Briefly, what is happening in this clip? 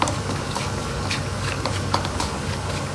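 Fingers mixing chopped coriander and ginger in a plastic bowl: faint, irregular small clicks and rustles.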